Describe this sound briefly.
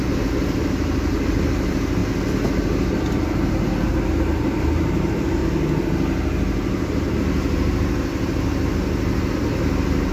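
Fishing boat's engine running steadily underway, a constant low drone, with a hiss of water and wind along the hull.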